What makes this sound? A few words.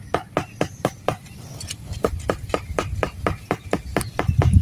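cleaver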